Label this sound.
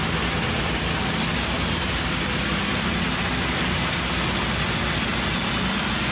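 construction machinery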